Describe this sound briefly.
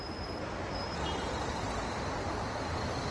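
City street traffic: buses and cars running and passing in a steady rumbling wash of noise.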